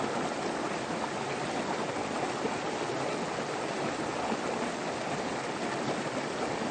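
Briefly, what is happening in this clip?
Mountain stream rushing and splashing over rocks in small cascades, a steady, unbroken sound of running water.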